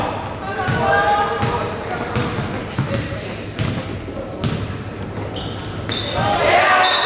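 Basketball game sounds in a reverberant gym: a basketball bouncing on the hardwood court as it is dribbled, sneakers squeaking in short high chirps, and players and spectators calling out.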